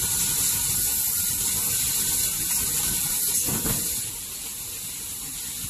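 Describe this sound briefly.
Fiber laser cutter cutting sheet metal: a steady high hiss from the assist-gas jet at the cutting head.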